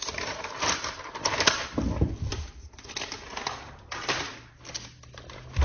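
A laptop's white protective wrap rustling and crinkling as it is handled and peeled open, in many irregular small crackles, with a couple of dull low thumps as the laptop is set down or shifted.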